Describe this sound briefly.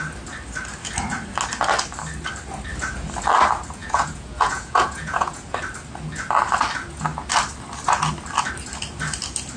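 Small scattered clicks and crackles of 3D-printed plastic gears and wheels being turned and pushed together by hand.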